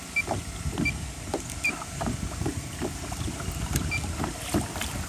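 Water slapping and splashing against a kayak hull as the kayak speeds up under an electric bow-mount trolling motor at full thrust, in light chop. Faint short high pips come every second or so.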